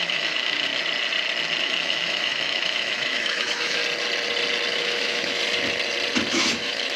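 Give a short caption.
Motorized drain-cleaning machine (power snake) running steadily with a mechanical rattle, its cable working through a kitchen drain line clogged with grease.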